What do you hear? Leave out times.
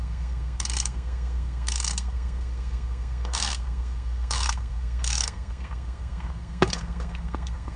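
Hand ratchet with a T55 Torx bit backing out a transfer case drain plug.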